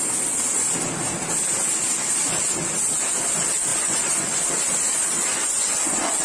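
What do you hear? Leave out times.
High-pressure washer jet spraying the front and underside of a Mahindra MM540 jeep: a steady high hiss with water spattering off the bodywork and chassis.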